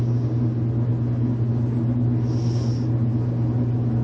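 Steady low electrical hum of a running kitchen appliance, with a few brief soft hisses over it.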